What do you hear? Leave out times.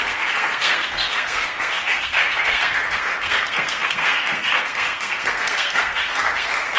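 Audience applauding.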